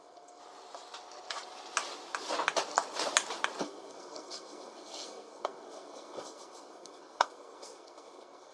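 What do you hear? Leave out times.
Kitchen utensil sounds: a wooden spoon tapping and scraping against a mixing bowl and plate as seasoned cockles and rice are mixed and tipped out, making a string of sharp clicks and taps with soft squishing of the food.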